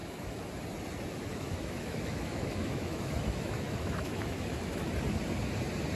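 Ocean surf breaking on a rocky shore: a steady rushing wash with a low rumble, swelling a little louder after a couple of seconds.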